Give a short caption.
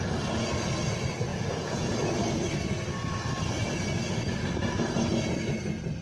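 Passenger train hauled by an electric locomotive passing close by.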